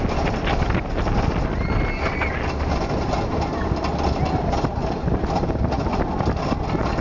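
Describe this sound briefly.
Steel roller coaster train running at speed through its track, heard from on board: a loud, steady rumble with constant rattling.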